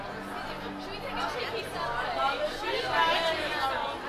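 Chatter of people on a restaurant patio and walking by, with voices getting louder and closer in the second half.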